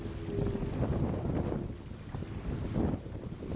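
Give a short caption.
Wind buffeting the microphone over water rushing past a sailboat's hull.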